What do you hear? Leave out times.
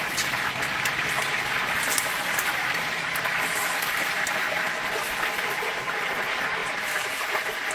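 Whole battered chickens deep-frying in a wok of hot oil, the oil sizzling with a steady hiss.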